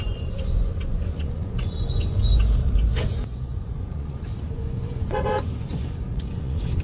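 Car cabin noise while driving slowly through town traffic: a steady low rumble from the engine and tyres. A short car horn toot sounds about five and a half seconds in.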